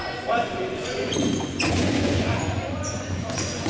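Dodgeballs thudding off players and bouncing on a hardwood gym floor a few times, the sharpest hit a little before halfway. Players shout, with short high squeaks, in a large echoing hall.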